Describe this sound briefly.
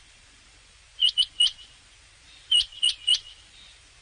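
Rain quail calling: sharp, high whistled notes, mostly in quick doubled pairs.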